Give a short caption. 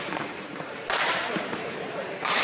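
Badminton rackets striking a shuttlecock in a rally.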